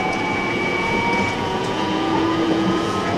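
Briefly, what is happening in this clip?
Electric train running on the line, heard from the cab: steady wheel-and-rail rumble under a whine that slowly rises in pitch as the train gathers speed.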